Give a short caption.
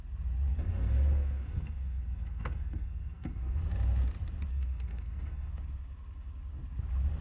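Pickup truck engine revving in repeated surges as the truck tries to drive out of deep snow with its plow buried; it stays stuck.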